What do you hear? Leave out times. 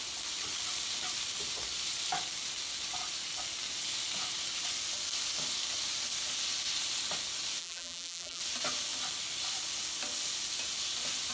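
Sliced vegetables sautéing in oil in a nonstick frying pan with a steady sizzle, while a spatula stirs them, scraping and now and then knocking against the pan.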